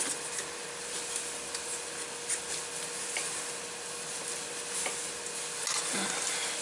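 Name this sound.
nut driver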